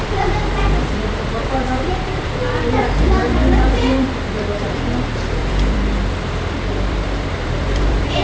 Fontibón, Bogotá, Colombia - About to rain
11 May 2013, ~17:00